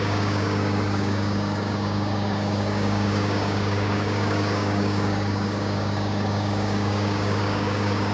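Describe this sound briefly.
Honda GCV160 single-cylinder mower engine running steadily at speed, loud and even.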